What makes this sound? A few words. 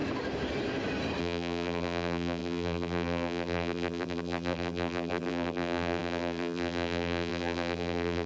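freight train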